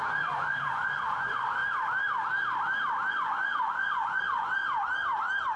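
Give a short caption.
Metropolitan Police Ford Transit van's siren sounding a rapid yelp.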